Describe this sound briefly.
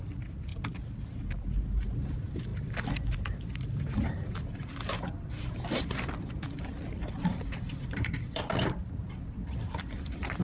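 Scattered handling noises.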